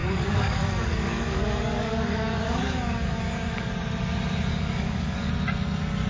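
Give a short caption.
A DJI Mini 3 Pro quadcopter's propellers humming as it hovers and manoeuvres.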